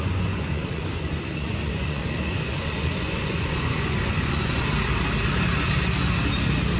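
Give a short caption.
Steady outdoor background noise.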